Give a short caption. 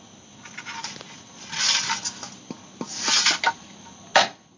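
A large knife cutting up a whole plucked duck: scraping noises of the blade working through the carcass.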